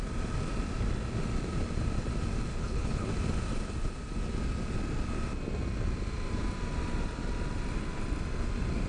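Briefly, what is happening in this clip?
Yamaha Tracer 700's parallel-twin engine running on the move under heavy wind and road rush, with a faint steady whine above it.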